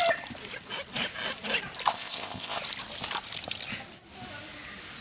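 Muddy water spurting and splashing out of the top of a tubewell pipe being sunk by hand, in a run of irregular wet splashes and knocks that dies away about four seconds in. A loud rooster crow ends right at the start.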